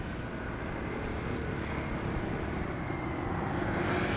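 Street traffic passing, a steady rumble with one vehicle growing louder near the end as it comes close.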